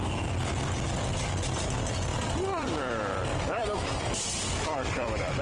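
Wild mouse roller coaster car running along its steel track with a steady low rumble. A short hiss of air comes about halfway through, with voices over it.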